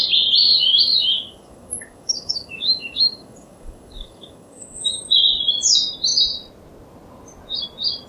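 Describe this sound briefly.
Songbirds singing.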